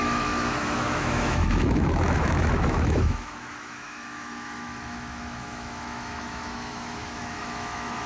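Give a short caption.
Outdoor air-conditioner condensers running: a steady hum of compressor and fan with several fixed tones.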